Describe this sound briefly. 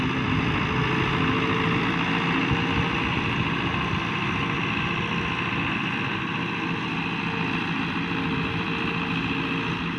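Fiat 640 tractor's diesel engine running steadily under load while pulling a laser land-levelling blade.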